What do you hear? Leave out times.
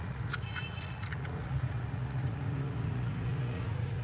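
Steady low hum of a running engine, like street traffic or an idling vehicle.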